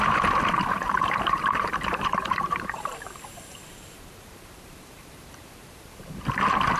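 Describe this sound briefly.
Scuba diver breathing underwater.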